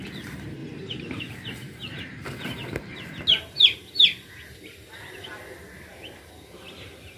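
Young chicks peeping: a scatter of short, high, falling chirps, with three louder peeps close together about three and a half seconds in.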